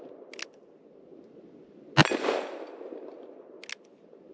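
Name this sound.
revolver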